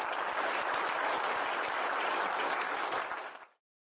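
Audience applauding. The applause fades out quickly about three and a half seconds in.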